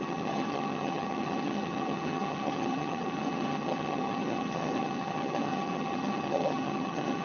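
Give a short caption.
Macintosh SE running through its startup: a steady machine hum from the fan and CRT, with a few high whining tones held throughout. Faint short ticks now and then come from the disk drives as the system loads.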